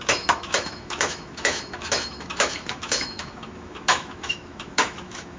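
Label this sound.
knife chopping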